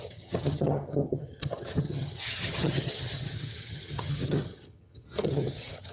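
Handling noise from unpacking stand mixer parts: scattered clicks and light knocks of the attachments being set down and moved, with rustling of packing in the middle.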